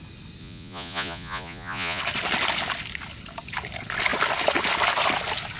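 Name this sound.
water splashing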